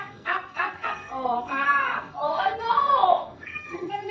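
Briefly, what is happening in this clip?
High-pitched voices talking and calling out.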